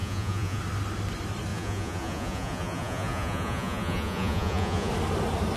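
Steady low outdoor drone of background noise, swelling slightly near the end as a car passes on the road beside the green.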